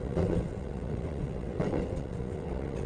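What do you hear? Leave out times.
KiHa 40 diesel railcar heard from inside at the cab end.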